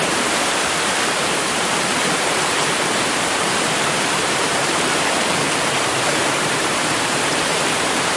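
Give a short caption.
Silvermine Waterfall cascading down a rock face into a pool, a steady rush of water.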